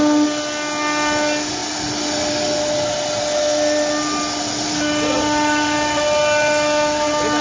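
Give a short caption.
CNC router spindle running at high speed with a steady whine while its bit cuts into wood, over the hiss of the cut.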